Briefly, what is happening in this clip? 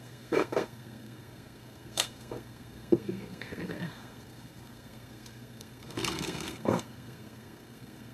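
A few scattered light clicks and taps of a brush and painting supplies being handled on a work table, over a steady low hum.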